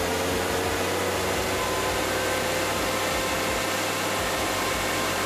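Audi B9 S5's turbocharged 3.0-litre V6, on a Stage 2+ tune with an aftermarket downpipe, running at a steady speed on a chassis dyno, over a steady rushing noise.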